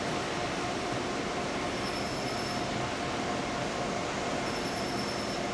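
VMC220L CNC vertical machining center milling a cast metal part under flood coolant: a steady, even wash of coolant spray and cutting noise with a faint held tone underneath.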